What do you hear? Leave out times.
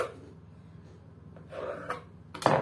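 Hands working a sticky yeast dough on a pastry board: three short rubbing, scraping sounds as pieces are pulled off.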